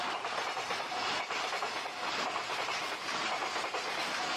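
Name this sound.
freight train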